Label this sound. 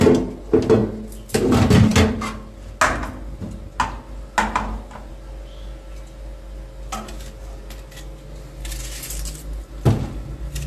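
knocks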